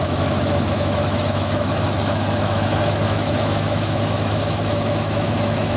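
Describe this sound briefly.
Wheat thresher running steadily, powered by a Massey Ferguson tractor engine: a constant low hum with a continuous noisy rush over it as wheat is fed through.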